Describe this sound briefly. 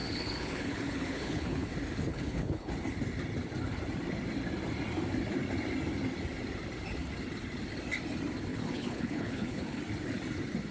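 Container freight train's wagons rolling past at close range, a steady rumble of steel wheels on the rails.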